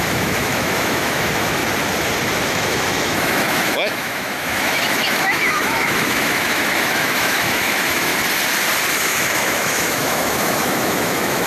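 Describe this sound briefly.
Breaking surf and foaming whitewater rushing around the camera in the shore break.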